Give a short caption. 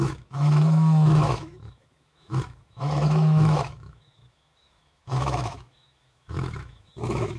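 Male lions roaring in a long bout.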